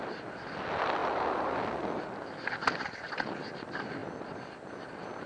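Wind rushing over an action camera's microphone in flight, swelling about half a second in, with a few sharp crackles about halfway through.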